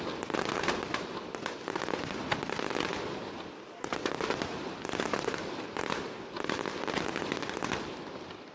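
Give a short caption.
Aerial fireworks display.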